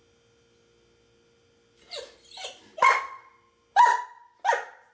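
Harlequin Great Dane barking: after about two quiet seconds, two softer woofs, then three loud barks roughly a second apart.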